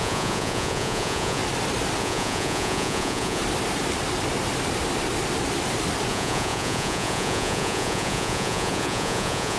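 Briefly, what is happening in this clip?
Steady rush of a small rainforest waterfall and the white-water rapids of the rocky stream below it, an even roar of falling and tumbling water.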